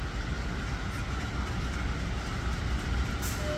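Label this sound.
diesel locomotive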